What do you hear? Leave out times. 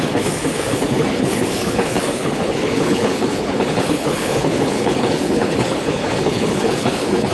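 Container freight train of flat wagons rolling steadily past, with a continuous rumble of wheels on rail and a clickety-clack over the rail joints. Several brief high-pitched wheel squeals come and go.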